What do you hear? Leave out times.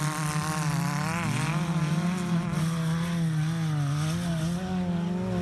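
Old wreck-race cars' engines racing on a dirt track, revving up and dropping back over and over as they accelerate and lift off.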